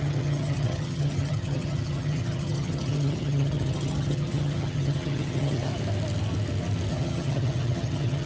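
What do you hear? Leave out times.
Engines idling steadily at a truck pull: a pickup truck hitched to a pulling sled, waiting at the line.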